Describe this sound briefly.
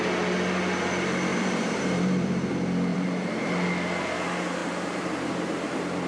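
Class 158 diesel multiple unit drawing into the platform, its underfloor diesel engines running louder as it comes alongside, with a faint high whine over the engine note.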